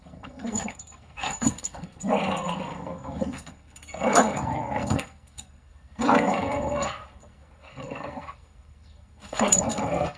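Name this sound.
dog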